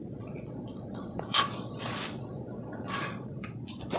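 Handling noise as the phone is moved around: one sharp knock about one and a half seconds in, followed by two brief rustles.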